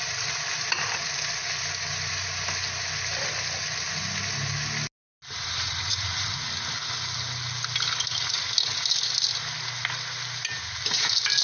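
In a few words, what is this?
frying food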